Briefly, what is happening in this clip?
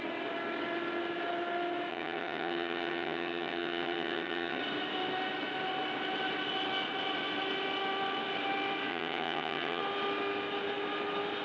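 Tobu 5050 series electric train heard from inside the car, its nose-suspended traction motors and gears whining and rising steadily in pitch as the train gathers speed, over the rumble of running on the rails. The recording is somewhat distorted.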